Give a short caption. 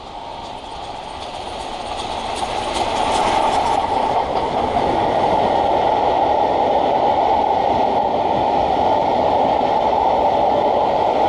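LNER Peppercorn A1 Pacific steam locomotive 60163 Tornado and its train of coaches passing at speed.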